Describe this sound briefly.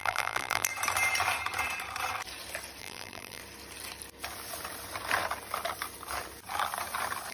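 Empty clear plastic lip gloss tubes clattering and rattling against each other and a bowl as they are tipped and stirred by hand.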